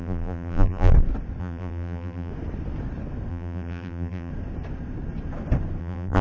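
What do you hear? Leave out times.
Steady low hum of a stopped car with its engine running, heard from inside the cabin.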